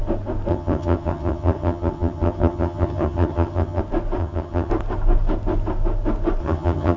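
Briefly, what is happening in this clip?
'Crab' 2-6-0 steam locomotive working a goods train on a rising gradient.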